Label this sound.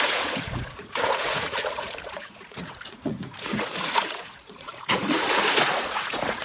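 fish splashing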